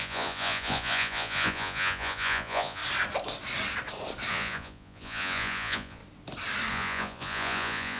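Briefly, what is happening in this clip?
A flat white tool rubbed back and forth over the protective paper film of a diamond-painting canvas, pressing the film back onto the adhesive.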